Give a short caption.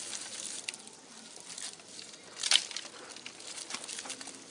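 Dry stalks and twigs rustling, crackling and snapping as they are gathered by hand and dragged over bare soil.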